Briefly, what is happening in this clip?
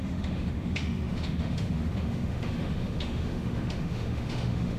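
Steady rain-like noise with a low rumble underneath and scattered small ticks like drops. It runs evenly without a break.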